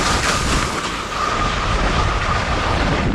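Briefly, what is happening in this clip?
Wind rushing hard over the microphone of a skier on a fast descent, loud and surging up and down.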